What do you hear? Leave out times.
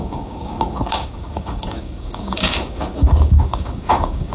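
Scattered small handling sounds of a glass candle jar being picked up off a cork coaster, lit and set back down: light taps and clicks.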